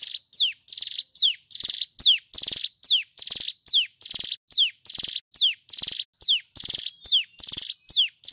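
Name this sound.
prinia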